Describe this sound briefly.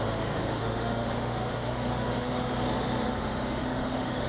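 Case IH SPX4430 self-propelled crop sprayer's engine running steadily under load as it drives through the field spraying, over a constant hiss.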